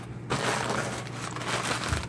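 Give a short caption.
A kitchen knife slitting the packing tape on a cardboard shipping box, with scattered scrapes and taps of the blade along the seam.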